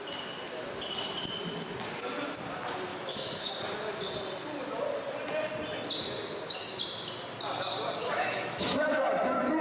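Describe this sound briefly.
Sounds of an amateur basketball game in a large gym: a basketball bouncing on the court, with players and spectators shouting and talking throughout, echoing in the hall.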